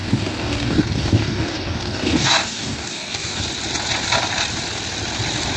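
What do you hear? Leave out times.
Mahindra tractor's diesel engine running while it tips a trolley of crushed stone.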